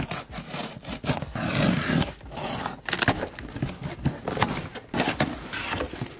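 Cardboard shipping box being torn open by hand: packing tape ripping and cardboard flaps scraping as they are pulled up, a run of short rips, crackles and clicks.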